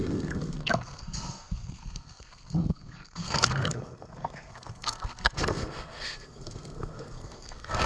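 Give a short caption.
Underwater sound heard through a camera's housing: a muffled gurgling wash of water with many irregular sharp clicks and knocks.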